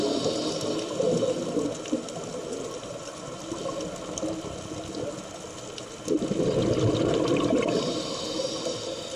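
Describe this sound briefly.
Scuba diver breathing through a regulator underwater.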